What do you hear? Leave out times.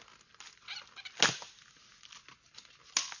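Heavy corrugated cardboard being ripped and pulled loose from a stapled box seam.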